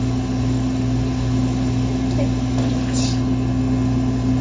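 Steady low hum of a kitchen appliance, with two held low tones, running without change. About three seconds in there is a brief hiss.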